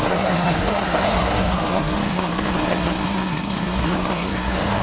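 Petrol-engine high-pressure washer running steadily under load, its lance jet blasting a concrete block with a loud hiss of spray over the engine's hum. The hiss eases slightly near the end.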